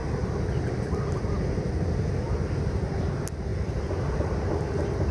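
Steady low rumble with no distinct pitch, and a single sharp click about three and a half seconds in.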